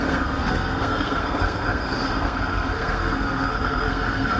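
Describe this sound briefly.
A metal ladle clinks against the wok and the aluminium foil tray as food is served.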